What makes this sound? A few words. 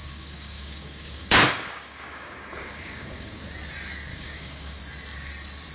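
shotgun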